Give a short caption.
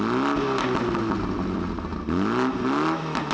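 BMW M135i (F40) 2.0-litre turbocharged four-cylinder through a Remus aftermarket exhaust, revved with two throttle blips that each rise and fall.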